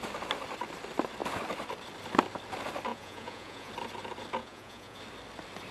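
Camera handling noise: irregular light taps and clicks, the sharpest about two and a half seconds in, dying away after about four and a half seconds as the picture comes into focus.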